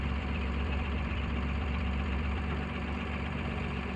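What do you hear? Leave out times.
A Komatsu PC210LC hydraulic excavator's diesel engine running steadily under working load as it digs and swings soil over a tipper.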